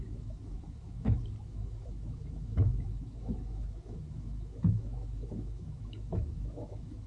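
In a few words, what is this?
boat hull waves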